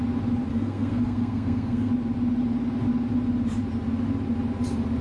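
ATV quad bike's 250 cc water-cooled engine idling steadily, a constant low hum and rumble.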